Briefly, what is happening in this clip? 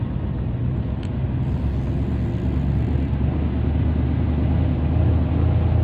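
A low engine rumble, steady and slowly growing louder.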